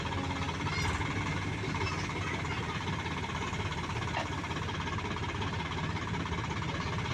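Diesel engines of a backhoe loader and a tractor running steadily while the backhoe digs mud, with a short sharp knock about four seconds in.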